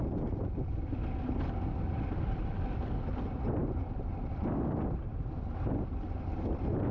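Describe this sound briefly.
Alpine coaster sled running along its steel rail: a steady rumble of wheels on the track.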